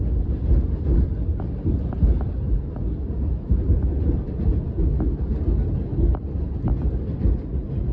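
New York City Q subway train running, heard from on board: a loud, steady low rumble with short clicks scattered irregularly through it.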